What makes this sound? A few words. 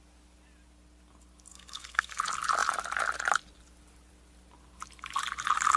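pouring liquid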